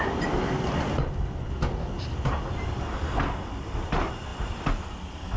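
Ivatt Class 4MT 2-6-0 steam locomotive No. 43106 rolling slowly past at close range: a low rumble with a sharp knock about every two-thirds of a second.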